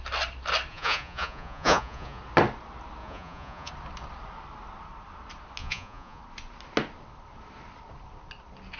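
Hand deburring tool scraping the sharp edge off the bore of an aluminium suspension part in short strokes, about three a second, with two louder strokes about one and a half seconds in. A quieter stretch follows with a few light metal clicks as the part and its bronze bush are handled, and the scraping strokes start again near the end.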